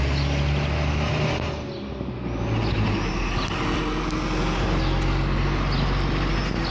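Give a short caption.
Street traffic.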